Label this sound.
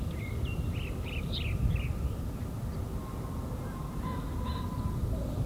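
bird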